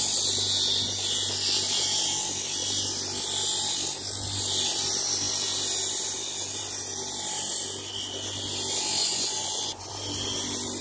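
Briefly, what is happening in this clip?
Bosch GBG 35-15 bench grinder running with a steady motor hum while the metal ferrule of a wooden tool handle is held against its spinning wheel, giving a steady high hiss of metal being worked on the wheel.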